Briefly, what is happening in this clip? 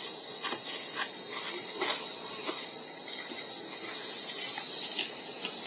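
Steady high-pitched drone of an insect chorus, with scattered faint short chirps and ticks over it.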